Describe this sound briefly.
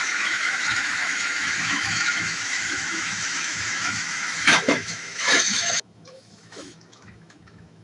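Battery-powered toy train engines whirring, their small geared motors running steadily.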